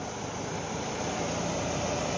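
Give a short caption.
Tractor-powered wheat thresher with a blower running steadily while wheat stalks are fed in: the tractor's diesel engine hums low, and the drum and blower make a constant rushing churn.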